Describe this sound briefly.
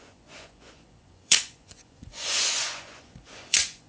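Layers of 5 mm magnet balls snapping together in four sharp clicks, with smaller ticks and three short, softer rasping sounds in between as the ball sheets are slid and handled.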